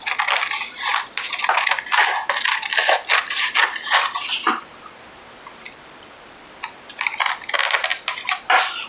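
Scissors cutting through paper, a crackly run of snips and paper handling in two stretches with a short pause between them.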